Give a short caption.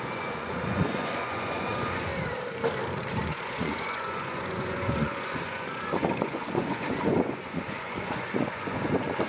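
Heavy earthmoving machinery at work: diesel engines running under load with metallic clanks and shifting whines, and a reversing alarm beeping at times.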